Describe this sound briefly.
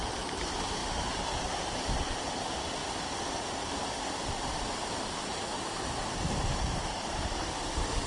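Small waterfall pouring down a rock face onto boulders: a steady rush of falling water.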